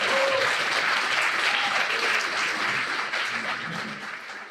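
Audience applauding, a dense patter of many hands with a few voices heard over it. The applause fades out over the last second or so.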